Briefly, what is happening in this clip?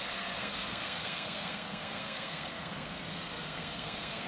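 Shorts SD360's twin Pratt & Whitney Canada PT6A turboprop engines running at close range: a steady loud rush and whine of turbines and propellers.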